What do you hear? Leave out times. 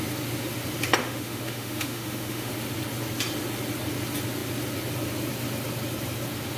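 Steady low machine hum with an even hiss, broken by scattered light clicks and taps as ingredients and a utensil touch a stainless steel pot.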